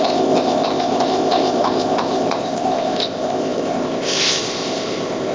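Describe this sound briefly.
Noodles sizzling and frying in a wok over a high-powered gas burner, over a steady roar, with frequent clicks and scrapes of a metal ladle against the wok as the food is tossed.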